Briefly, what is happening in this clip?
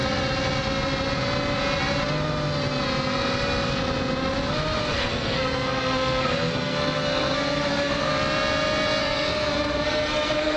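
Six small brushless motors (Tiger MN1806 2300kv) spinning GemFan 5x3 two-blade propellers on a hexacopter in flight: a steady, loud, pitched buzz that wavers slightly with throttle.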